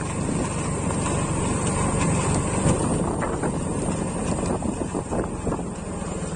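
Engine of a moving vehicle running steadily on a rough uphill road, with wind rushing over the microphone.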